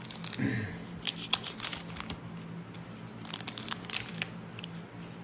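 Wrappers of hockey-card packs crinkling and crackling as they are handled, with irregular sharp crackles, the loudest just before one and a half seconds in and again near the middle.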